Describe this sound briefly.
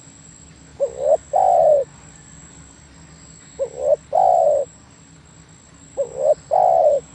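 Spotted dove (tekukur) cooing.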